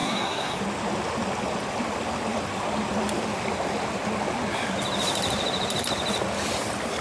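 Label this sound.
ferro rod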